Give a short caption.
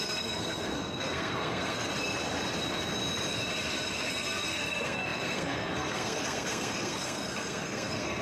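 A train running on the rails, loud and steady, with thin high-pitched wheel squeal coming and going over the running noise.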